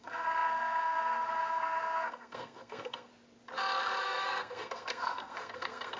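Cricut Joy cutting machine running its motors as it moves the card mat and blade carriage to cut the card. It makes a steady whine for about two seconds, then pauses, then gives a shorter whine and a run of changing motor sounds.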